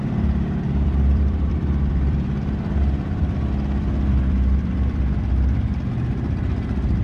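Outboard motor driving a small fibreglass fishing boat under way, a steady low drone with an even hiss of wind and water over it.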